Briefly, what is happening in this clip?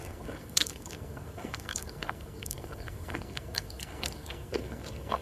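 Close-miked chewing of soft, sticky daifuku (mochi rice cake).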